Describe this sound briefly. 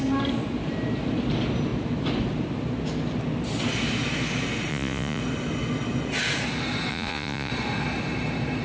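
Kintetsu 5800 series electric train pulling out of the station.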